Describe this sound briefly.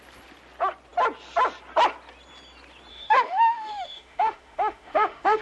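Dog barking: about a dozen short, sharp barks.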